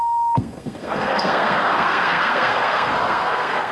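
A steady one-tone censor bleep over a swear word, cut off with a click about half a second in, followed by a studio audience laughing.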